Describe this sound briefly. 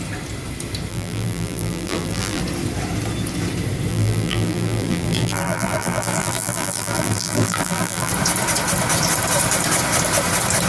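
Green plantain slices deep-frying in a pot of hot oil.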